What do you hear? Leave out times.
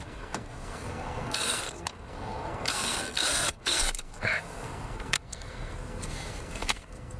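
Power drill running in spells, mixed with knocks and clatter from working on a car door.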